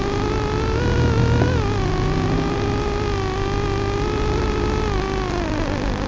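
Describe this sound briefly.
KTM 950 Adventure's V-twin engine under way.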